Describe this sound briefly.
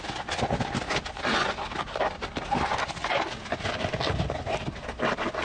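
Hands working a foam insert into a 1/10-scale RC crawler's rubber tire: rubber and foam rubbing and rustling, with irregular soft knocks on the desk mat.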